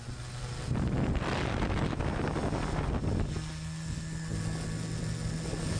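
Brushless motors and 13-inch carbon propellers of a multirotor drone running with a steady hum, heard from the drone's own onboard camera. Wind buffets the microphone loudly from about a second in until about three and a half seconds in.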